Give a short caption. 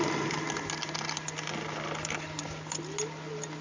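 A scatter of light metallic clicks and clinks as the sheet-metal shield over an LCD monitor's power supply board is worked loose with a screwdriver and lifted off.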